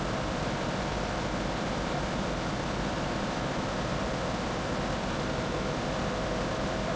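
Seal air fan, a centrifugal blower on a 3000 RPM electric motor, running with a loud, steady rush of air and motor noise. The fan is out of balance, giving high vibration at the motor's newly replaced bearings.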